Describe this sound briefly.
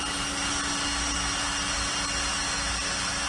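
Ridgid 18-volt cordless drill driving out a long screw that runs through the plastic into metal, its motor running at a steady speed with a constant hum and high whine.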